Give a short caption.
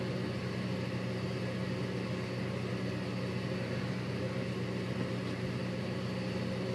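A steady low hum, like a motor or appliance running in the room.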